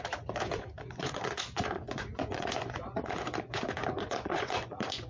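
Action-figure packaging crinkling and crackling as it is handled and opened, a dense run of irregular crackles and clicks that stops just before the end.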